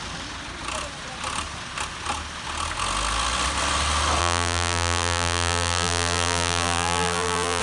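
Two tractor diesel engines, a John Deere 720 and a Massey Ferguson 385, running under load as they pull against each other on a chain in a tug-of-war. The low engine rumble swells about two and a half seconds in and stays loud.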